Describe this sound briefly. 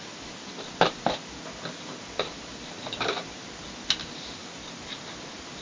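A handful of light clicks and taps over a steady hiss.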